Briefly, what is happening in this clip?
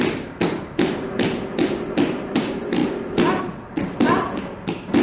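Kathak dance footwork.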